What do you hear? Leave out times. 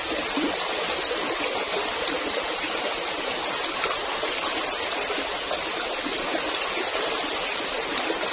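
Shallow rocky stream running: a steady, even rush and trickle of water.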